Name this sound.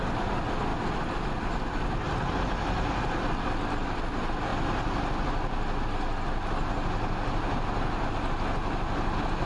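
diesel locomotive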